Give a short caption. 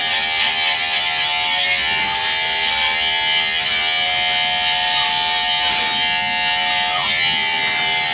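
Electric hair clippers running steadily, buzzing as they trim a man's short hair.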